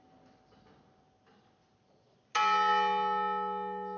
Bolulla - Province d'Alicante - Espagne
4 coups cloche 1 (les heures) + 19h (7 coups - 2 fois - cloche 2) + ce qui semble être un Angélus (cloche 2).
ZOOM F3 + AKG 451B